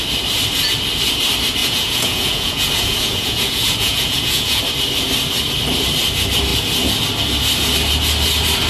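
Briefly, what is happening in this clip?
Nigro external-locking pressure cooker hissing steadily as steam escapes through its valve, a sign that it is up to pressure. The hiss is high and even, with no breaks.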